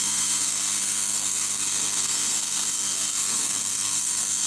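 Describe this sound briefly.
Hot air rework gun blowing steadily on a circuit board, a constant airy hiss with a low hum underneath, as it heats a shorted part to desolder it.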